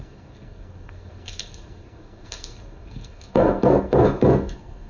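Soft rustling of potting soil being scooped and dropped. About three and a half seconds in, a terracotta pot is knocked on the tabletop about five times in quick succession, about four sharp knocks a second, to settle the soil around the plant.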